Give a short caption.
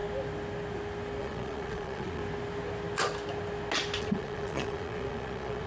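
A handful of short, sharp clicks and knocks as tools and parts are handled at the engine's timing chain end.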